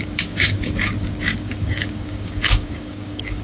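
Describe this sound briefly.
Kitchen scissors snipping open a whole fish's belly.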